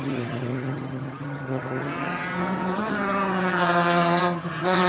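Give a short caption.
Several stock car engines racing, revving up and down with their pitches rising and falling as they accelerate, shift and ease off for corners.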